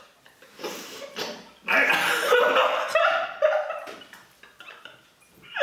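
Laughter and breathy, strained vocal sounds from people with hot red chili pepper in their mouths, loudest from about two seconds in.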